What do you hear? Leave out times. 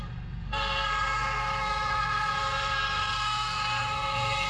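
Diesel locomotive's multi-tone air horn sounding as the express approaches at about 108 km/h, over the rumble of the train.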